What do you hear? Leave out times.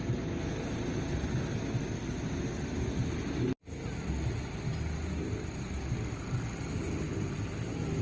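Diesel dump truck engines running steadily while the trucks tip their loads of soil.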